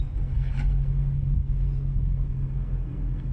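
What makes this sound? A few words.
SUV engine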